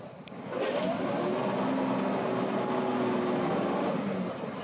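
Off-road 4x4 vehicle's engine running hard, starting just under a second in after a click, holding steady for about four seconds, then easing off near the end.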